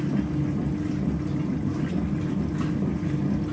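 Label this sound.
washing machine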